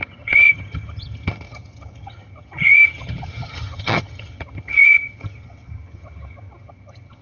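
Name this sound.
grey francolin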